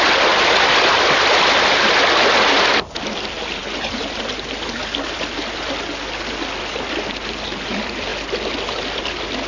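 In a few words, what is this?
rushing noise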